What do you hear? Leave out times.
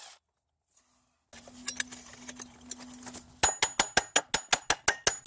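Metal clinking from hand tools and the engine mount being taken off: scattered clinks.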